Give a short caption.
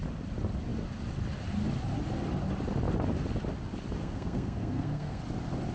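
Wind buffeting the microphone: an uneven low rumble that rises and falls with the gusts.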